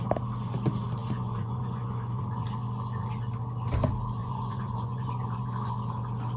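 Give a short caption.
Steady low hum of a small indoor room.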